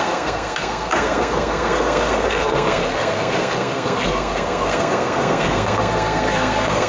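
Skateboard wheels rolling on a smooth concrete parking-garage floor, a steady rumble, with two sharp clacks about a second in.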